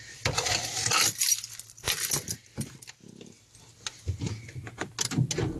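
Car keys jangling and clicking together in a string of short sharp chinks as a hand works the key at the ignition.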